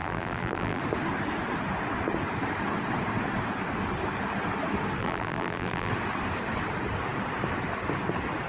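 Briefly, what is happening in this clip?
A creek in flood after heavy rain, running high and fast.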